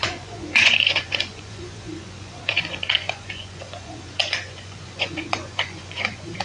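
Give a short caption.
Irregular plastic clicks and rattles of a POREE PS195 rotary electric shaver being handled while its three-blade shaving head is worked off the body.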